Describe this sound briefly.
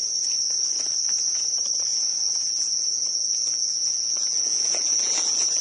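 Steady, high-pitched drone of forest insects, one even shrill tone.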